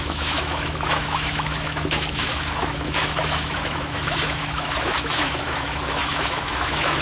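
Pool water sloshing and splashing as boards are shoved through it to stir up waves, with short splashes coming again and again. A steady low hum runs underneath.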